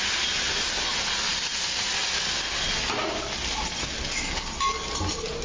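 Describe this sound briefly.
Appam batter sizzling in a hot appam pan as the pan is swirled to spread it.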